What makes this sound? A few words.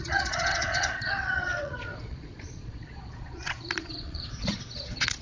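rooster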